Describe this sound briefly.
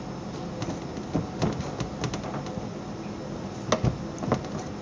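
Bread dough being rounded by hand on a stainless steel worktop, with irregular sharp knocks of hands and dough against the steel.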